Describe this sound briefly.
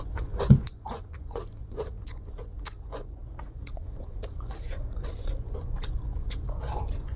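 A person eating: chewing and biting crunchy food, a dense, irregular run of short crisp clicks and crunches.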